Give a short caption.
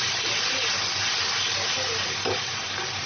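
A steel spoon stirs and scrapes a grated coconut and jaggery filling in a nonstick frying pan, over a steady sizzle.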